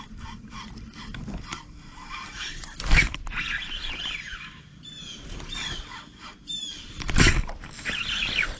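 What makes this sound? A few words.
bird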